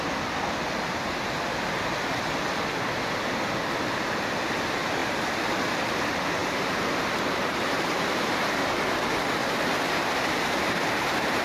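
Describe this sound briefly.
The Truckee River in flood, fast muddy water rushing and churning around concrete bridge piers.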